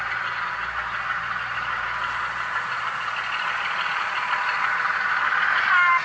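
Sound-fitted (DCC) model diesel locomotive, its engine sound running steadily and growing louder as it approaches. Near the end its horn sounds loudly, breaking up briefly.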